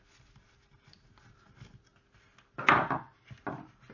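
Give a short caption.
Hard plastic clicks, knocks and clatter from a Bosch cordless reciprocating saw being taken apart: its clamshell housing is unscrewed and separated and the metal gearbox and motor assembly lifted out. Scattered single knocks.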